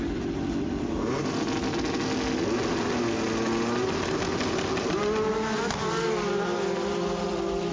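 Snowmobile engine at a grass-drag starting line, holding a steady note and then launching at full throttle. The pitch swings up and down about halfway through, then settles on a lower steady note.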